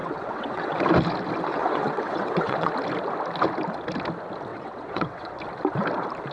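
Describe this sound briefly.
Shallow riffle water rushing and splashing around a kayak's hull as it runs through, with scattered sharp knocks.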